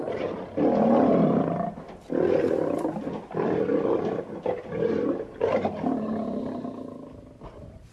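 A large animal roaring: a series of five or six loud roars, each about a second long, that grow shorter and fade away near the end.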